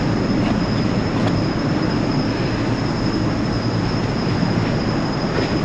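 Crickets trilling steadily in one unbroken high-pitched note, over a low background rumble.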